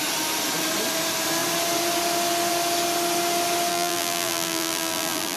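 Philips 600-watt Indian mixer grinder motor running with no jar fitted, a steady whine over a rushing hum. It is running normally on 220 volts from a 110-to-220-volt step-up converter. Near the end its pitch starts to drop as it winds down.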